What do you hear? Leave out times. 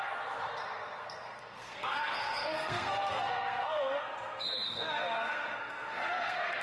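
Basketball game in a gym: a basketball bouncing on the hardwood floor with many short knocks, under continual voices of players and onlookers, echoing in the large hall.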